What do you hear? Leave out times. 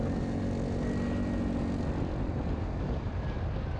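ATV engines running hard off-road.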